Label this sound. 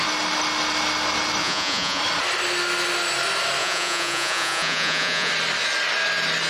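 angle grinder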